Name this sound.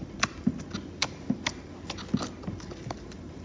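slime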